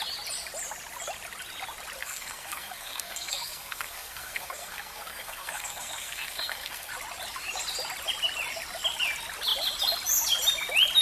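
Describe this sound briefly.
Steady trickle of running water, with birds chirping.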